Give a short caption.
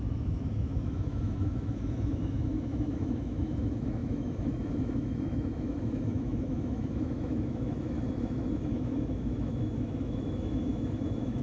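Cabin noise of an MD-88 landing, its rear-mounted Pratt & Whitney JT8D engines heard from inside: a loud steady rumble with a high whine that falls away as thrust comes off.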